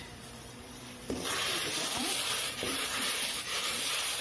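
Steel ladle stirring and scraping around a steel kadai of boiling water with vegetables. The stirring starts about a second in and brings a loud, uneven hiss as the liquid sloshes across the hot pan.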